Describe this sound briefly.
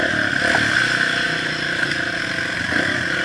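Honda CRF230F dirt bike's air-cooled single-cylinder four-stroke engine running while riding a rough dirt trail, with knocks and rattles from the bike over the bumps.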